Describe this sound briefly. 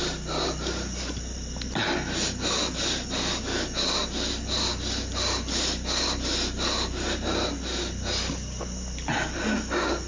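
A man breathing hard and fast close to the microphone in quick, even breaths.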